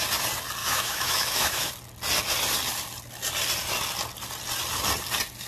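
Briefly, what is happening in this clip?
A thin plastic bag crinkling and rustling as it is handled and opened, in several long stretches with short pauses between.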